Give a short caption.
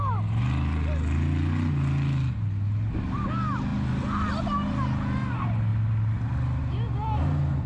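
Monster truck engine running and revving in the arena, its pitch shifting up and down in steps, with people's voices carrying over it.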